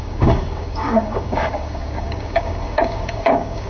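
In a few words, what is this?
tow vehicle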